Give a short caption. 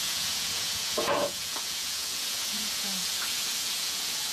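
Tomato slices sizzling as they fry in a metal wok, with a steady hiss. A metal spatula scrapes and clinks against the pan again and again as they are stirred.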